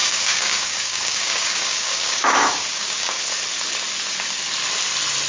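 Freshly added sliced onions sizzling in hot coconut oil in an aluminium kadai, a steady hiss, with a brief knock about two seconds in. Near the end a wooden spatula starts stirring them through the oil.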